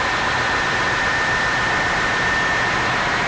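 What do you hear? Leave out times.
Loud, steady machinery noise of a ship's auxiliary engine room.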